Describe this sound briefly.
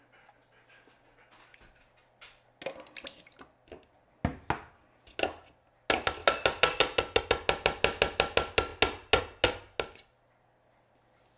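Paint tins, lids and plastic mixing cups being handled and set down on a countertop: scattered knocks and clinks.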